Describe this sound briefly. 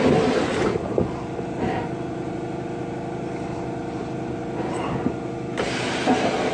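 Vapor blast cabinet (Vapor Honing Technologies Weekend Warrior) with its slurry gun hissing as it blasts a part.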